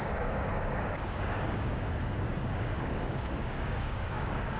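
Steady outdoor rumble of wind buffeting the microphone over idling semi-trucks and cars. The upper hiss drops away abruptly about a second in.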